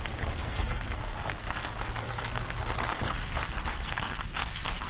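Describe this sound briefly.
Diesel engine of a Peterbilt cabover semi truck running as the truck rolls past and away, a steady low rumble under heavy wind noise rushing and crackling on the microphone.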